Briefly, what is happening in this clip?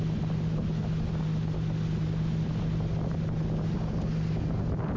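A boat's outboard motor running steadily under way, a low even drone under heavy wind buffeting the microphone and rushing water.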